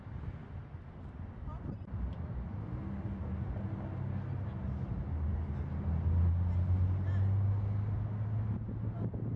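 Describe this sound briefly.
Car driving on a highway, heard from inside: a steady rush of road and engine noise.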